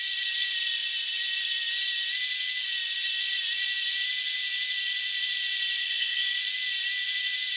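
Benchtop spindle sander running, its drum sanding the edge of a cherry board: a steady high-pitched whine over hiss, which cuts off suddenly near the end.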